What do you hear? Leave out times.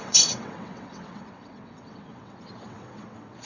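Hand tools working the bolts of a scooter's rear wheel and brake caliper.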